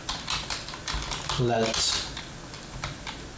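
Typing on a computer keyboard: an irregular run of key clicks, with a brief vocal sound about halfway through.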